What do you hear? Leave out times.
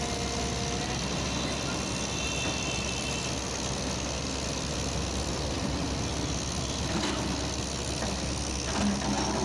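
Tracked JCB hydraulic excavator's diesel engine running steadily as it digs, with a few short knocks from the bucket and earth.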